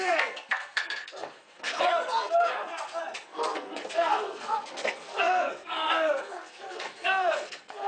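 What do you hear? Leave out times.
Several voices shouting and yelling without clear words during a scuffle, with scattered short knocks and scuffs among them.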